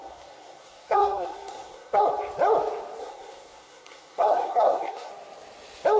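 A cur dog barking up a tree: a treeing bark that marks where he thinks a squirrel has gone. There are six short barks, one to two a second and often in pairs, each trailing off in an echo.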